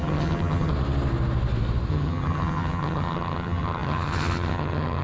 Gongkou St., Banqiao Dist. - Small alley
Walking through the market, Small alley
Please turn up the volume a little. Binaural recordings, Sony PCM D100+ Soundman OKM II